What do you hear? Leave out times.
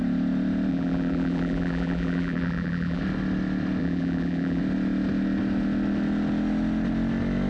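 Ducati Monster 937's Testastretta L-twin engine running through a Mivv exhaust with the dB killer removed, recorded on board while riding.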